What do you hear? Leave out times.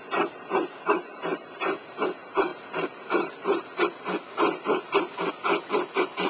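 Bachmann large-scale Shay model locomotive and its train running on garden track, giving a rhythmic beat.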